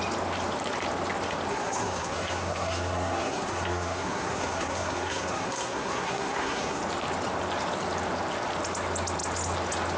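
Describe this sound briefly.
Bushtits' tiny, very high contact calls.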